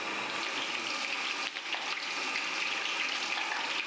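Strands of besan (gram-flour) dough pressed from a namkeen extruder frying in a kadhai of hot oil. The oil sizzles and bubbles in a loud, steady hiss.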